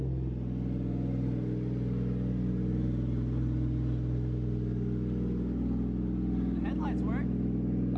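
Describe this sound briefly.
Nissan S13 drift car's 1JZ straight-six engine idling.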